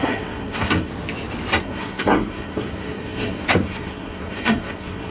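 Knife whittling the end of a wooden walking-stick shank: about five short, crisp slicing cuts, roughly one a second, rounding the end down to fit a horn handle.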